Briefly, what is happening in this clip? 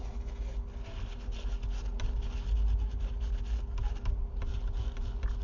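A tissue dampened with alcohol rubbing over a laptop CPU, wiping off the old thermal paste: an uneven scratchy rubbing with many small ticks, over a steady low hum.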